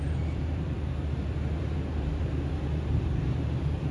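Diesel-electric locomotive engine running with a steady low drone.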